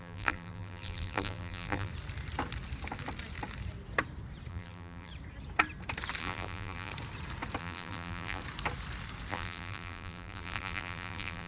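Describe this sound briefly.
Gravel crunching and popping under a power wheelchair's tyres as it rolls along a path, irregular sharp crackles over a steady low rumble. A few faint bird chirps come through.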